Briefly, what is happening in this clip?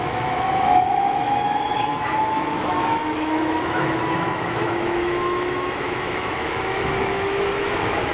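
Keihan 13000 series electric train running, with the whine of its traction motors and inverter over the rumble of the wheels.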